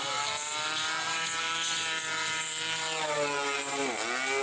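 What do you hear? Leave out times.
Radio-controlled aerobatic model airplane's engine and propeller running in flight, its pitch dipping and climbing back up several times as it passes and changes throttle.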